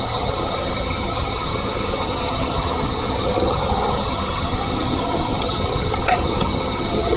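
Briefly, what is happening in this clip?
Field ambience of insects, likely crickets.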